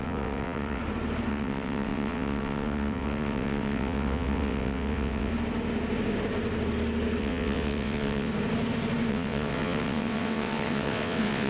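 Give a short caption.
Diesel locomotives of a welded rail train, EMD MP15AC units, approaching with a steady engine drone that grows gradually louder.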